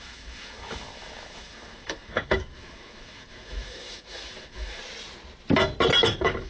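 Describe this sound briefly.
Kitchen food-prep handling on a wooden cutting board: soft rustling and rubbing of hands, plastic wrap and paper towel.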